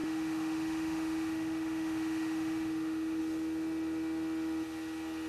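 50-horsepower Mercury outboard motor running at speed, a steady, unchanging whine over the rush of the wake and wind. The level drops slightly about four seconds in.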